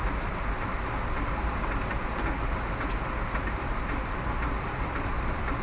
rain in house
愛知 豊田 rain